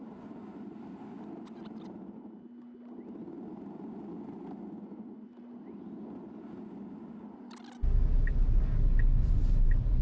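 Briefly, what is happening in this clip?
Tyre and road rumble heard inside a Tesla Model Y's cabin as it drives. Part way through.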